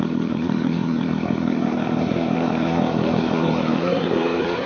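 Yamaha YZF-R6 inline-four engine idling steadily, fading slightly near the end.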